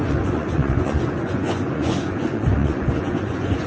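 Pen scratching across ruled notebook paper in short strokes as an equation is written out by hand, with a few soft bumps of the hand on the page.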